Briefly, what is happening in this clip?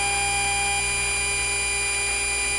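Steady hum with a faint hiss under it, made of several unchanging tones.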